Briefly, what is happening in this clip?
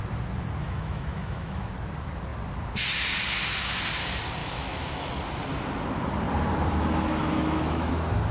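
An electric locomotive stands in a freight yard, a low rumble of its equipment running under steady insect chirping.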